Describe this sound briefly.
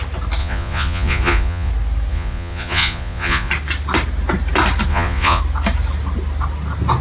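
Irregular light taps, scratches and knocks as a kitten paws and claws at a toppled sisal-wrapped cat climbing frame.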